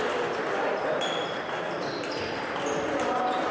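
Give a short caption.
Table tennis balls clicking off bats and tables at several tables at once, an irregular rapid patter of short pings in a large hall, with indistinct voices underneath.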